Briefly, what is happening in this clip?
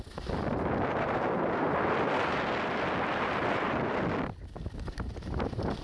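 Wind rushing over the microphone of a skier's camera on a fast downhill run.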